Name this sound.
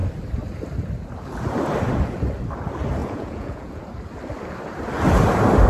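wind and waves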